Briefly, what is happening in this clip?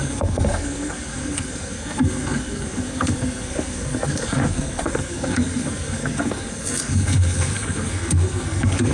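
Hand work on a new rubber serpentine belt being fed over the engine pulleys, with the engine off: rustling and scraping of gloves and belt against pulleys and engine parts, and irregular clicks and knocks.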